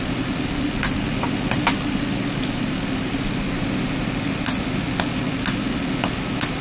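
4-pin tactile push-button switch clicking as it is pressed and released, about ten short, sharp clicks at irregular spacing.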